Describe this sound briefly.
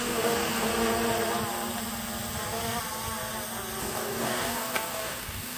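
Hubsan H501SS quadcopter flying: the steady buzzing whine of its four brushless motors and propellers.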